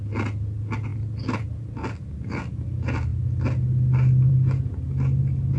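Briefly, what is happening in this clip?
Person chewing a crunchy Doritos Blaze tortilla chip with the mouth close to the microphone.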